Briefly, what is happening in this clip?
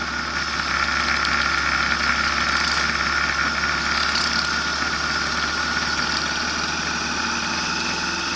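An engine running steadily, its pitch drifting slowly up and down.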